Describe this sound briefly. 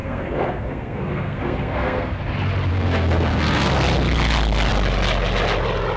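Recorded engine of a full-size propeller airplane in flight.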